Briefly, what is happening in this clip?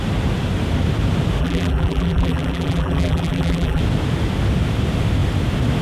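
A waterfall crashing into its plunge pool: a steady, unbroken rush of falling and churning water, deepest and heaviest in the low end.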